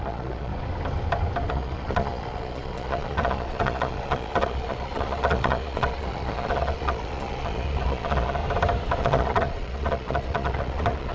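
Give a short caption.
Bicycle rolling over stone paving.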